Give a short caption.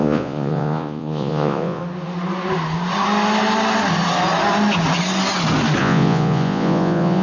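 Škoda Fabia R5 rally car's 1.6-litre turbocharged four-cylinder engine driven hard. The revs climb and fall repeatedly with gear changes and lifts for the corners, and the sound dips briefly a few times.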